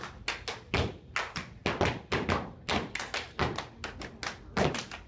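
Dancers clapping and stomping on a hard floor: a quick, slightly uneven run of sharp claps and foot hits, about five a second.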